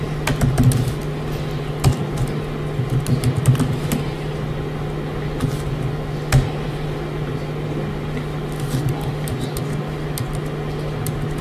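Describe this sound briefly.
Typing on a computer keyboard.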